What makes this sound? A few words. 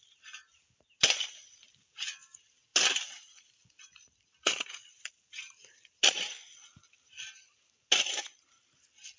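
hoe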